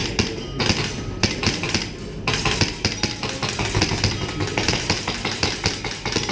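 VFC Sig M17 green-gas blowback airsoft pistol firing a rapid string of shots, each a sharp clack as the slide cycles.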